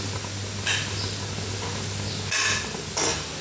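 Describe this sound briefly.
Kitchenware being handled at the stove: about ten sharp metallic clinks and knocks of utensils against pots and dishes, spaced unevenly.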